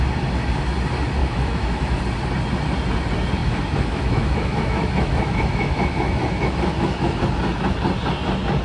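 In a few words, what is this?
freight train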